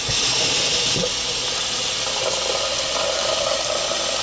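Kitchen faucet running, with water pouring steadily into a blender jar held under the tap as it fills with about 40 ounces of water.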